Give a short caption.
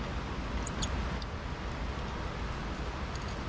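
Steady rushing background noise.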